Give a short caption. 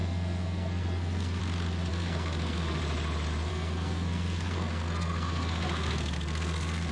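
Rayco RG50 stump grinder running under load, its cutter wheel grinding into a pine stump, a rough chipping noise over the steady engine note.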